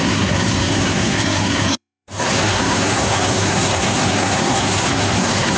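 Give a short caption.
Seblak broth with enoki mushrooms, meatballs and chillies boiling in a pan: a steady bubbling hiss.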